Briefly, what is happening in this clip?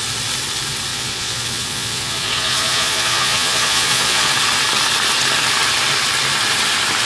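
Bell peppers, onions and green olives sizzling in a hot cast-iron skillet.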